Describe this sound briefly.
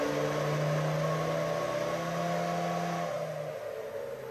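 Ford Ranger Wildtrak's 3.2-litre five-cylinder turbo-diesel, fitted with a G-Turbo and +30% injectors, under full load on a chassis dyno.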